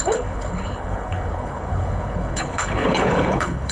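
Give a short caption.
Close-up eating sounds: chewing.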